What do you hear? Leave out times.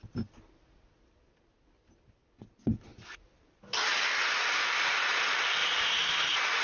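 Scattered light clicks and taps of a metal hatchet head being handled and marked out.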